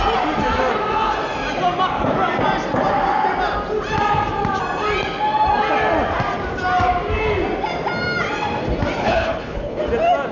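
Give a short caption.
Kickboxing bout in a large hall: voices of coaches and spectators shouting over one another.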